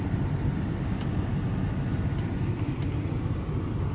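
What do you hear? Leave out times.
1997 GMC Sierra 1500's Vortec 4.3 V6 gas engine idling steadily at a little under 1000 rpm, a low even rumble heard from inside the cab.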